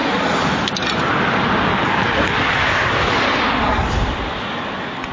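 Motor traffic passing close by: a loud, steady rush of tyre and engine noise that swells around the middle and eases off near the end, with a couple of sharp clicks about half a second in.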